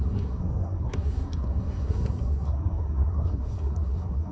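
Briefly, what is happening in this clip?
Boat motor running steadily with a low rumble.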